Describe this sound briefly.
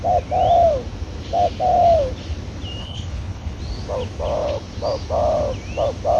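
Spotted dove cooing in a long run of short, falling coos.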